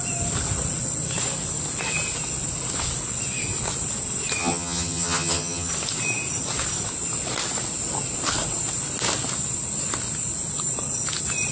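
Footsteps through undergrowth and fallen palm fronds, with a scatter of short sharp snaps of leaves and twigs, over a steady high-pitched insect drone.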